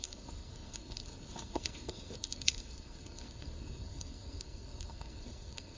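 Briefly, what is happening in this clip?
A steady high-pitched insect drone, with scattered sharp cracks and knocks of dry sticks being handled and snapped by hand.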